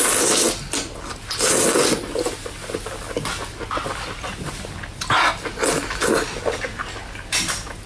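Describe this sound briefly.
Close-up mouth sounds of a person eating soft, saucy eggplant strips.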